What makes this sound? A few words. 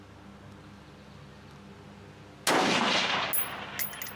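rifle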